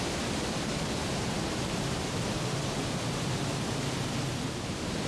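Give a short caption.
Steady rushing of flowing water, an even noise with no breaks.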